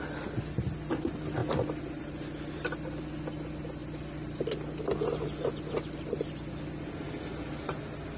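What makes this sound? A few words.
OBD reader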